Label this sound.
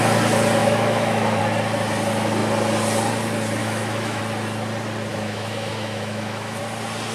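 ute engine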